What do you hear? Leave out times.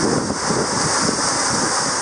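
Steady rushing of water sliding down a tube water slide with an inflatable tube riding on it: a continuous hiss and splash of flowing water with no break.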